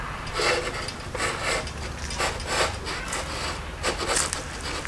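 Irregular scrapes and knocks of wood from men working on the bare timber rafters of a roof.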